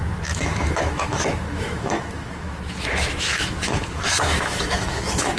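Pages of a photobook being handled and turned by hand: faint scattered paper taps and clicks, then soft rustling swishes of a page turning about two and a half to four and a half seconds in.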